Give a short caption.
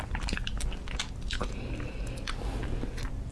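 Cooked shellfish being eaten by hand: shells cracking and snapping as they are pulled apart and bitten, with chewing in between.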